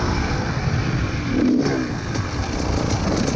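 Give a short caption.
Dirt bike engine running under load while the bike is ridden along a dirt trail.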